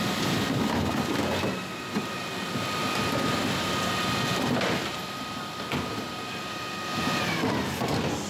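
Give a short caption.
Hydraulic Terberg bin lift on a Dennis refuse truck tipping and emptying a wheelie bin: a steady whine with bangs and clatter of the bin and its rubbish, over the truck's running engine.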